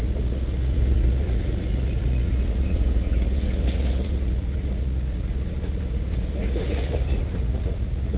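Nissan Xterra's engine running steadily at low revs as the truck crawls over rocks and mud, the engine note swelling for a couple of seconds about half a second in.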